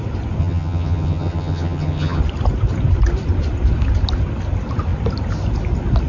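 River water lapping and gurgling against shoreline rocks, with small scattered splashes, over a low uneven rumble of wind on the microphone that sets in at the start.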